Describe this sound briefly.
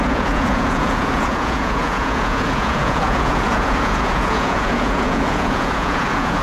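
Boeing 747-400 taxiing on its four turbofan engines at low thrust: a steady jet whine and rumble.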